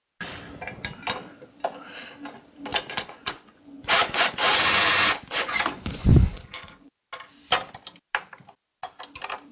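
Cordless drill driving a screw through a metal blind bracket in one steady run of about a second and a half, about halfway through, followed by a low thud. Scattered clicks and knocks of the bracket and screw being handled come before and after.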